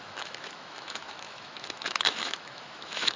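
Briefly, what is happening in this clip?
Hands handling camp gear and food packaging: scattered small clicks and light knocks, and several bursts of rustling.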